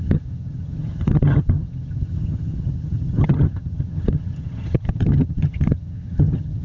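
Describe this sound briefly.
Underwater sound through a GoPro's waterproof housing: a steady, muffled low hum with many sharp clicks and knocks on the housing.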